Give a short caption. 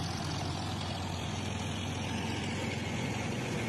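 Farmtrac 60 diesel tractor running steadily under load while it drives a Vishwakarma 741 straw reaper, whose spinning cutter, threshing drum and blower add a dense, even rushing noise over the engine's low hum.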